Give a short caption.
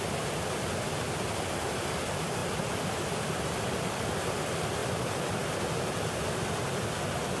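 Aira Beck in flood, rushing over rock slabs and down the falls at Aira Force.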